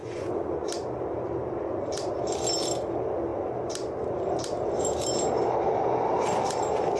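Metal ice-climbing gear clinking and tapping, several sharp clinks with a light ring, over a steady rushing noise that slowly grows louder.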